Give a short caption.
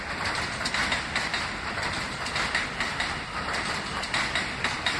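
An R160 subway train rolling along elevated track, its wheels clattering rhythmically over the rail joints.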